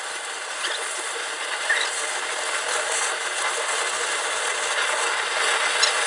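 Gas torch flame hissing steadily as it heats a knife blade for hardening, with a few faint ticks.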